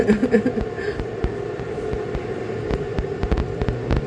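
Chicken broth simmering in a stainless steel pot on an induction cooker: a steady hum with many small, irregular bubbling pops.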